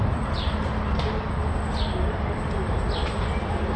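A small bird repeating a short, high chirp that drops in pitch, four times, over a steady low rumble.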